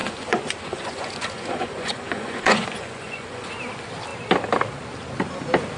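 Honeybees buzzing around a package of bees, broken by a dozen or so sharp knocks and clicks of a metal tool on the package's wooden box. The loudest knock comes about two and a half seconds in, with a cluster of quicker clicks near the end.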